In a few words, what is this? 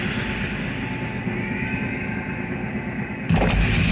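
car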